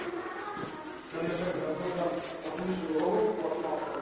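A person's voice, faint and in the background, in short held stretches.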